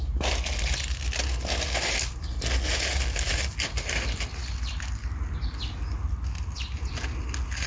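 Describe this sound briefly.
Wind buffeting the phone's microphone: a steady low rumble.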